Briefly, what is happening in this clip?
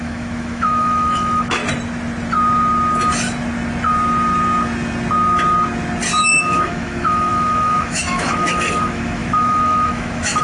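Caterpillar 319D LN hydraulic excavator running steadily on its diesel engine while travelling, its travel alarm beeping.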